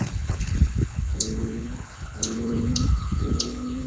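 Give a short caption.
Greater coucal calling.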